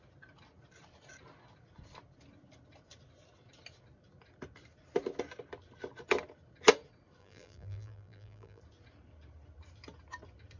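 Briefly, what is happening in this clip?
Clock movement being fitted back into its case.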